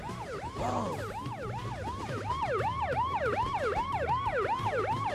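Police siren in a fast yelp, its pitch sweeping up and down about three times a second. A single longer falling whistle-like glide sounds about half a second in.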